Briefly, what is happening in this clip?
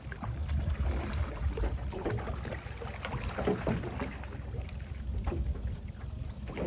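Wind buffeting the microphone and water washing against a boat's hull, a low rumble that swells and fades, with scattered knocks and clicks from handling on deck.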